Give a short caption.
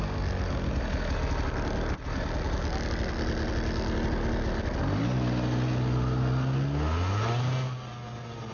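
2021 Yamaha SXVenom snowmobile's two-stroke engine at full throttle on a top-speed run.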